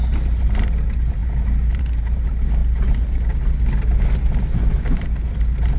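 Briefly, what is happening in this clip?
Pickup truck driving on a rough dirt road, heard from inside the cab: a steady low rumble of engine and tyres, with scattered short knocks from the bumps.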